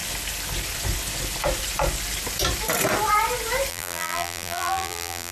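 Chicken wingettes sizzling as they fry in hot oil, with metal tongs clicking against the pan as the pieces are turned and a louder clatter of the tongs about two and a half seconds in.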